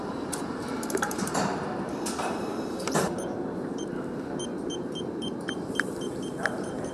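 Engine assembly-line workshop sound: a steady hum, a faint high beeping in short, evenly spaced pulses, and scattered metallic clicks and knocks from tools working on the engine. There is a quick run of clicks about half a second in and a louder knock about two and a half seconds in.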